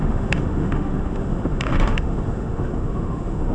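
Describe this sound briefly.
Car driving on a road, heard from inside the cabin: a steady low rumble of tyres and engine.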